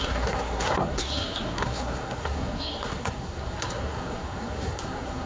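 Occasional short bird chirps over a low steady background, with a few sharp clicks scattered through, the loudest about half a second in and about two and a half seconds in.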